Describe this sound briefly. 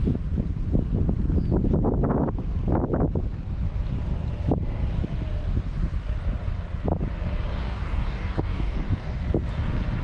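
Wind buffeting an action camera's microphone in a steady low rumble, with scattered short knocks.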